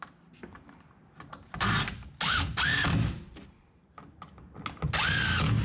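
Cordless Craftsman impact driver driving screws in three short bursts, each with a motor whine that rises and falls, the screws run in only snug. A few faint taps come before the first burst.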